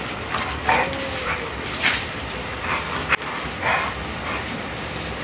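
Bully puppies yipping while they play-fight with an adult dog: short, high cries every second or so, with a brief whine just after the first one.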